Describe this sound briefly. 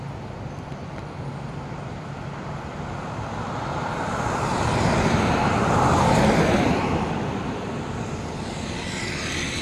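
Road traffic: vehicles passing one at a time, each swelling up and fading away, about five passes over a steady background hum.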